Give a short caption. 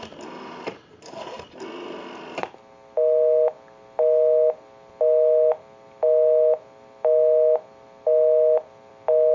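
ITT 500 rotary desk telephone being dialled.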